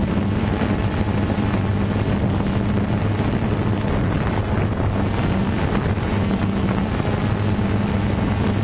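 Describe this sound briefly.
DJI Phantom 2 quadcopter's four electric motors and propellers buzzing steadily, heard from the camera mounted on the drone itself, the pitch wavering as the motors change speed in flight.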